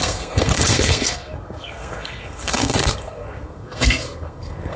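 Carrot tops being cut by hand and tossed into a steel bowl: bursts of leafy rustling and swishing, then a single sharp knock about four seconds in.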